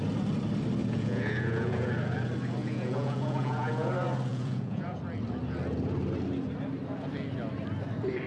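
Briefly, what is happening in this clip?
Several demolition derby cars' engines running and revving in the arena, with voices mixed in.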